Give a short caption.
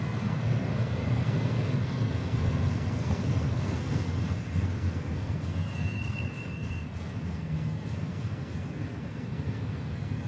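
BNSF double-stack intermodal freight train rolling past: the steady rumble and clatter of the well cars' wheels on the rails.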